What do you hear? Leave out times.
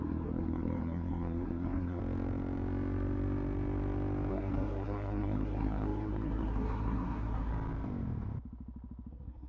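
Suzuki DR-Z400SM's single-cylinder four-stroke engine accelerating hard.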